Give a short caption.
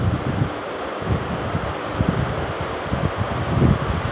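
Wind buffeting the microphone in irregular gusts over a steady hiss of outdoor street noise.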